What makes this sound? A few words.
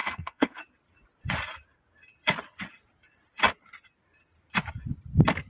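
hoe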